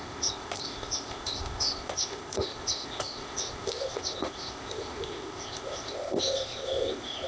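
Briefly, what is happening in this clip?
Small birds chirping and singing, faint.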